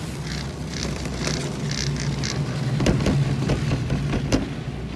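Riding a chairlift: a steady low hum from the moving lift, with soft rustling and a few sharp clicks a little after the middle.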